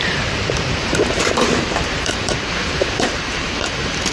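Popcorn kernels popping inside a covered pan: sharp, scattered pops, about eight in all, a few each second, with the loudest coming in the middle of the stretch.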